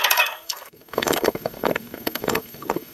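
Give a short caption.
Hand-tapping threads in an aluminum casting.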